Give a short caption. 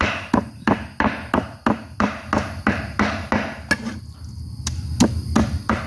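Cleaver chopping pork fat on a round wooden chopping board. Softer, irregular cuts come first.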